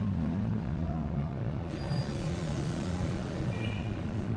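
Street traffic: a heavy vehicle's engine running steadily, with a hiss that starts suddenly about two seconds in and lasts a couple of seconds.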